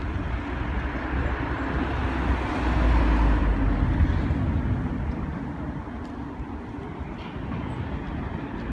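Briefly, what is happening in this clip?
Road traffic: cars driving past on a city street.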